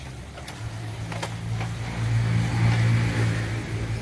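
A motor vehicle's engine running close by, a steady low hum that grows louder about halfway through and then eases off a little. Over it come a few light knocks of wooden slatted crates being handled and stacked.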